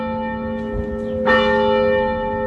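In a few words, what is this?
church bell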